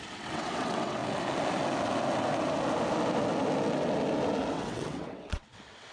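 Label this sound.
pressurized spray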